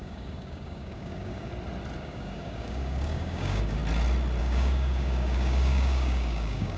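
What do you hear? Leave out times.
Diesel engines of a tractor and a log-laden Mercedes-Benz truck running.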